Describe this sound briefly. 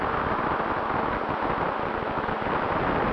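Radio-controlled airplane in flight, heard from its onboard camera behind the spinning propeller: loud rushing wind buffets the microphone along with the steady drone of the propeller and motor.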